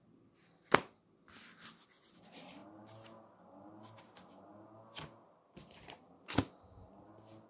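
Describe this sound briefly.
Books and paper being handled: about seven sharp knocks at irregular intervals, with soft paper rustle between them.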